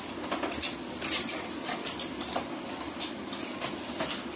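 Chopsticks and utensils clicking now and then against bowls and plates during a meal, over a steady low hum.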